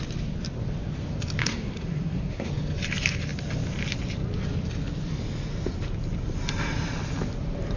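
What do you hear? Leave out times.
Steady low room hum with faint scattered clicks and rustles, and two short hisses.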